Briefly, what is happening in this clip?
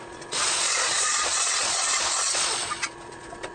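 Arc welding on steel tubing.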